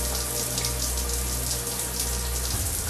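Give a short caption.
A steady, rain-like hiss with fine crackles over a low rumbling drone.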